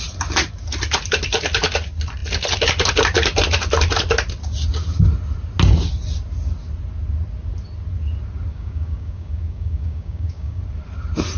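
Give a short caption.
Handling noises at a craft table.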